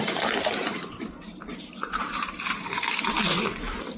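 Crinkling of a potato-chip bag and the crunching and chewing of crisp potato chips: a dense flurry of crackles in the first second, then fainter, scattered crackles.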